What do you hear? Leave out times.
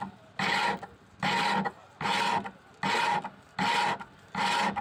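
Hand file stroking back and forth across a leaf-spring steel knife blade to shape its bevel.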